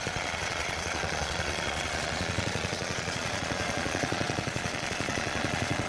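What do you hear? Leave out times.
Fermec backhoe loader's diesel engine idling steadily, with people's voices over it.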